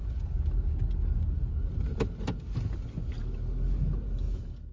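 Steady low vehicle rumble with a couple of sharp clicks a little past two seconds in; the sound cuts off abruptly near the end.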